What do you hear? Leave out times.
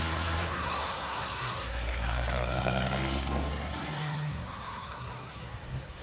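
Cabover semi-truck's diesel engine running as the truck pulls a trailer past and away, its engine note stepping up and down in pitch several times.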